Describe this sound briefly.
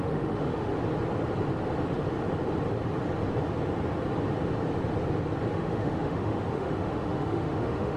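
Steady cockpit noise of a Cessna Citation Encore on final approach: a constant rush of airflow over the airframe with the hum of its twin turbofan engines, the aircraft configured with gear down and flaps at the landing setting.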